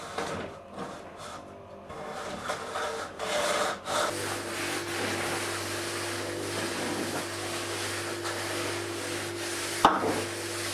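Floor screed being worked by hand: a straightedge scraped across the wet screed in short strokes, then, from about four seconds in, hand floats rubbed steadily over the levelled surface with a continuous gritty scraping. A single sharp knock about ten seconds in.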